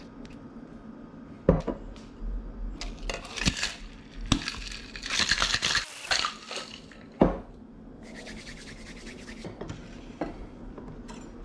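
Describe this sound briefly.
Cocktail being mixed by hand: liquor poured from glass bottles into a steel jigger and mixing tin, with scattered clinks and knocks of glass and metal.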